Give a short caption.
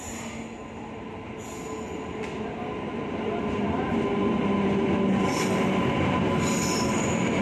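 Janshatabdi Express passenger train pulling into the station, its coaches rolling past with wheels rumbling on the rails and a high squeal of braking wheels.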